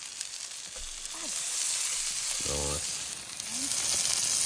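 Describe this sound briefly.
Taco-seasoned red emperor fillets sizzling in oil in a frying pan.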